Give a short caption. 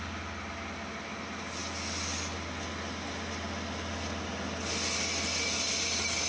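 KiwiRail DL-class diesel-electric locomotive hauling a freight train of flat wagons past at speed.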